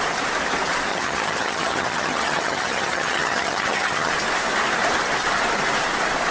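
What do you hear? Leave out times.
Steady rain falling: an even, unbroken hiss with small drop ticks scattered through it.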